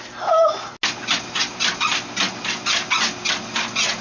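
A dog panting quickly and rhythmically, about five breaths a second, as it walks on a running treadmill, starting about a second in after a cut.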